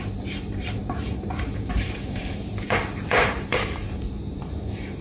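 Thick cake batter scraped out of a plastic mixing bowl into a round aluminium cake pan with a spatula: soft scraping and small ticks, then three quick sharp knocks a little past the middle, the middle one the loudest.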